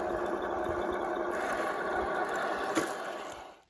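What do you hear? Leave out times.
Heng Long 1:16 radio-controlled Tiger tank driving, its small electric drive motors and gearboxes making a steady whirring drone.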